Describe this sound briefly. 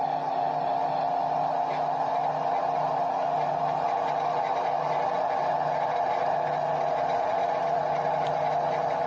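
Mini lathe taking a heavy turning cut in tool steel with a high-speed-steel tool bit: the motor's steady hum.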